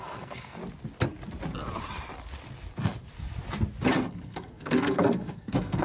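Irregular knocks, scrapes and rustling as gloved hands handle a truck's battery-box cover. Sharp knocks come now and then, and the handling grows busier in the second half.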